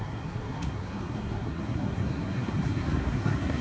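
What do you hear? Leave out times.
Amtrak Cascades Talgo trainset and its diesel locomotive passing close by.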